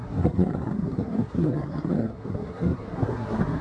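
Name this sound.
wind noise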